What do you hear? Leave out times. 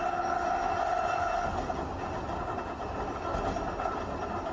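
Hankai Tramway Type 351 tram running under power, its nose-suspended (tsurikake) traction motors and gears whining. The whine is several tones that climb slowly in pitch as the tram gathers speed.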